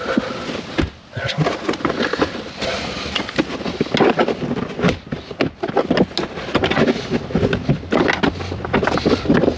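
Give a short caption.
Hard plastic rear cargo trim panel of a Jeep Wrangler JL being pried and flexed away from its retaining clips, giving a dense, irregular run of clicks, creaks and small knocks.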